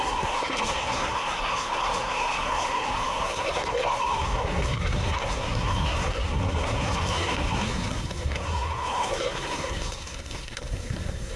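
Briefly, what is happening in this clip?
Mountain bike rolling downhill over a grassy dirt trail: tyre noise and rattling from the bike.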